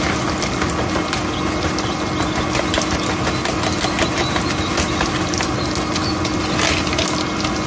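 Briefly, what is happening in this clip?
A savory green-onion pancake frying in oil in a non-stick pan.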